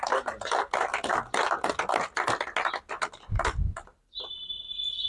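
Applause from a small crowd, a quick irregular patter of hand claps that thins out after about three seconds. It is followed by a low thump and then a steady high-pitched whistle that sets in about four and a half seconds in.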